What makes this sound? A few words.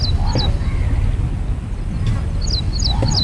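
bird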